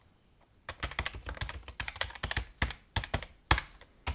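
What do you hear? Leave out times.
Keyboard typing clicks.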